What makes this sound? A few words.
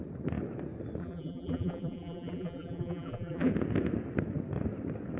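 fireworks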